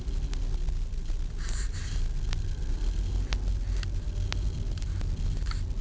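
Road and engine noise heard from inside a moving car: a steady low rumble with a few faint clicks.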